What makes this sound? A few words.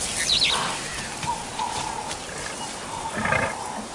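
lion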